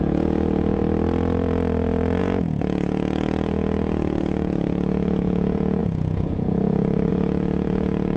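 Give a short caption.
Sport ATV's engine running at speed on sand, its pitch dipping and climbing again several times as the throttle is eased and opened.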